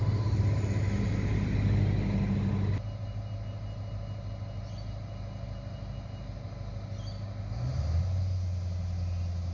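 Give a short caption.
Adelaide Metro 3000-class diesel railcars: a railcar's engine hums steadily and grows louder as it pulls out along the platform.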